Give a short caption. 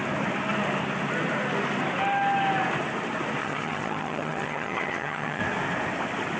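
Steady outdoor background hiss.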